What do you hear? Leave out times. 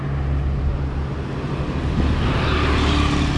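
Road traffic heard from a moving bicycle: the steady engine hum of a car and motorbikes close by, over a haze of wind and road noise.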